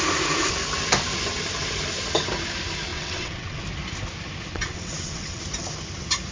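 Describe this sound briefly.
Hot frying oil sizzling and hissing as it is ladled over and drains through deep-fried chicken in a perforated strainer, re-crisping the skin.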